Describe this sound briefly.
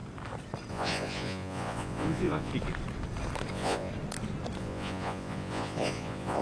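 Footsteps on grass and dirt close by, with three sharp knocks standing out among them, and faint voices in the background.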